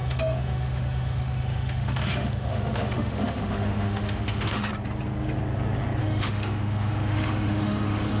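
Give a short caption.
Komatsu PC15 mini excavator's diesel engine running steadily under work.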